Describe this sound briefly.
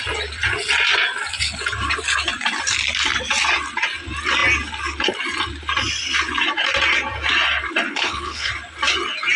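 Jets of milk squirting into a steel pail as a water buffalo is milked by hand, in quick, uneven strokes.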